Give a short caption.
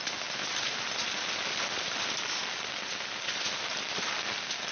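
Heavy rain and hail coming down, a steady dense hiss scattered with sharp ticks of hailstones striking.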